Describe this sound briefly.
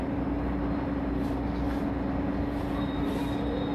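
A steady background hum: one held low tone over a faint, even hiss.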